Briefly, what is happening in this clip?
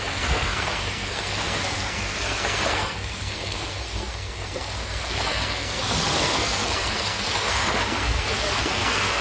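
Sea waves washing in.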